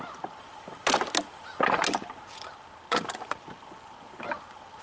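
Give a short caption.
Large cKc Voyager chopping knife striking a 2x4 with light wrist-only chops: about a dozen sharp wooden chops, some in quick clusters, at irregular intervals.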